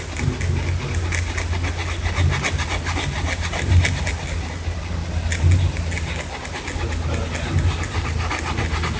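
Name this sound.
pen on paper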